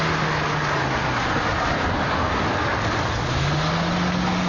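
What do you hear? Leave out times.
Car engine revving up and dropping back several times while drifting on a muddy gravel track, heard from the open boot. Under it is a loud, steady hiss of tyres throwing mud and grit.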